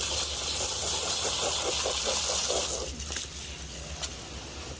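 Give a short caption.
Water running and trickling through a woven bamboo tray of freshly picked wild oyster mushrooms into a metal basin as they are rinsed, with small splashes.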